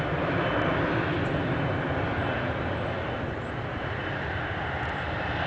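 Airbus A320 airliner's jet engines at take-off thrust as it climbs away, a steady, even rushing noise.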